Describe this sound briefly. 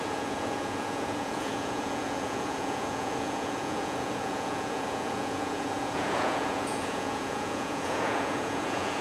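Machinery of an automated pipe store running: a steady mechanical hum with a few sharp knocks.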